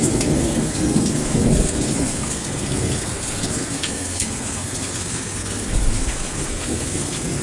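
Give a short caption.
Steady rain falling.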